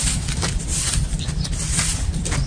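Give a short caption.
Plastic broom sweeping sand and dry leaves across a paved sidewalk.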